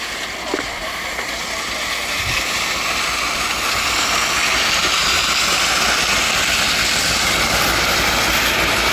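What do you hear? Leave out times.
Snowmobile engine running, growing steadily louder as the sled comes closer over the snow.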